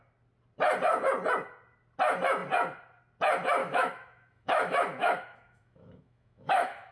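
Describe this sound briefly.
Young Jindo dog barking repeatedly at its own reflection, sharp barks coming singly or in quick runs of two or three.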